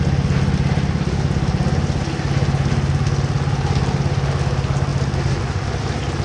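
A small engine running steadily at idle with an even low hum, over the hiss of rain falling on the street and awnings.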